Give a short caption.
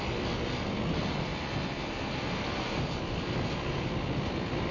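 KTM dirt bike engine running under way, revving up and easing off over and over as the throttle is opened and closed, its pitch rising in repeated sweeps.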